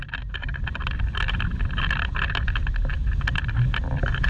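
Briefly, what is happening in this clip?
Wind buffeting an action camera's microphone over the hiss of surf, with many sharp clicks and knocks from the camera being carried along.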